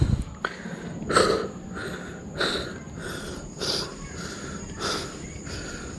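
A man panting hard, out of breath from climbing a steep hill on foot: quick heavy breaths, nearly two a second. A loud low thump sounds on the microphone just after the start.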